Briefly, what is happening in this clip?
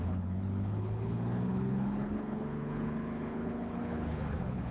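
Car engine running steadily at low speed, heard from inside the cabin of a ChumpCar endurance race car, its pitch shifting a few times.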